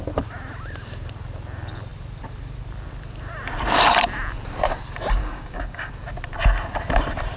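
Honda enduro dirt bike's engine idling with a steady low putter, under scraping and rustling of the helmet camera moving in grass. The loudest rustling comes about three and a half seconds in and in a run of sharp knocks near the end.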